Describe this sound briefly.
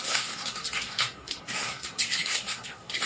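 Packaging of a watercolour paint set crinkling and rustling in quick, irregular crackles as a child's hands work at a packet that is hard to open.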